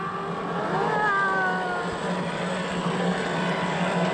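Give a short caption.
Wood-Mizer LT15 sawmill's power feed driving the saw head along the bed rails.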